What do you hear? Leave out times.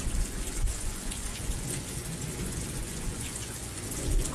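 Heavy rain falling steadily, with thunder rumbling low.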